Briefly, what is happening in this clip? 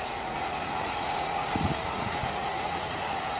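Twin-engine jet airliner on final approach, its engines a distant steady whine that wavers slightly in pitch over a rushing noise.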